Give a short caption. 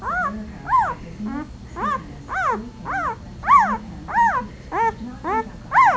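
Four-day-old German Shepherd puppy crying.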